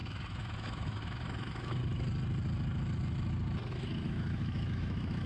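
Yamaha 25 hp two-stroke outboard motor running slowly on a jon boat: a steady low drone that gets a little louder about two seconds in.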